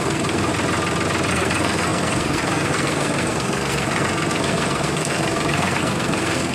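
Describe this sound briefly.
Steady engine-running sound for a toy tractor, an even idling-like diesel rumble that holds at one level with no revving.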